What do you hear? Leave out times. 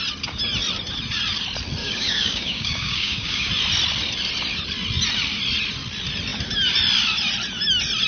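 A large flock of seabirds circling over shallow water and calling all at once, a dense, unbroken chatter of high squealing cries. There is a single sharp knock late on.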